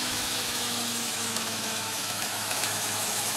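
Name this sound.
model train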